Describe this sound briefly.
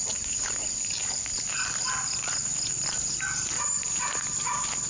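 A steady high insect chorus, like crickets trilling, with irregular light footsteps on a concrete road.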